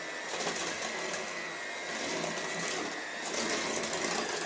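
Electric hand mixer running steadily with a faint high whine, its beaters whisking eggs and sugar in a bowl, being beaten until pale for cake batter.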